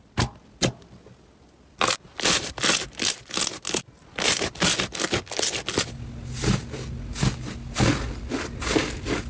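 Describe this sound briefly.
Slime being poked, squeezed and kneaded by hand.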